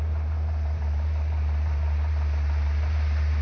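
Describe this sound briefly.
New Holland tractor's diesel engine working steadily under load while pulling a plough, getting gradually louder as it nears.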